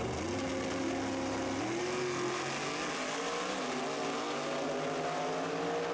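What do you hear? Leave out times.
Two gasser drag cars, one a 1937 Chevrolet coupe, rumbling loudly at the starting line.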